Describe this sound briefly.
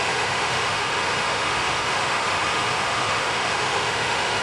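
Homemade jet engine built from a car turbocharger with a cocktail-shaker combustion chamber, running at low power: a loud, steady rushing noise with a turbine whine that wanders in pitch.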